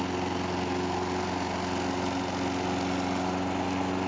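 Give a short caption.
5-horsepower Kawasaki engine of a John Deere 14SE 21-inch self-propelled lawn mower running at a steady, even speed just after a quick start.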